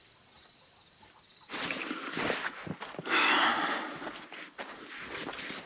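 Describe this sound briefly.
Footsteps crunching on a dirt and gravel hiking trail at an even walking pace.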